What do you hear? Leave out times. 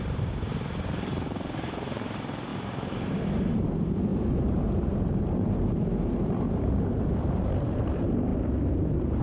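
CH-53K King Stallion heavy-lift helicopters running with rotors turning.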